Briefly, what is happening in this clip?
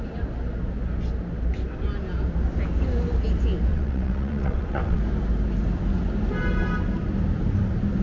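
City street traffic with car horns.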